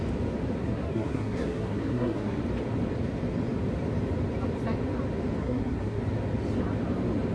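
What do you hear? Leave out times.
Steady low engine hum heard from inside a London double-decker bus, with passengers talking quietly in the background.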